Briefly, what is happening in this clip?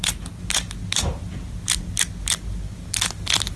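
Paper and packaging being handled and torn open: irregular bursts of rustling, tearing and sharp crisp clicks, with quiet gaps between.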